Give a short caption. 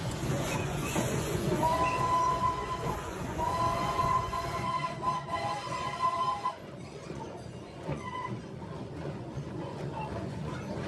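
CPR 2023 steam locomotive's whistle blowing two chord-like blasts.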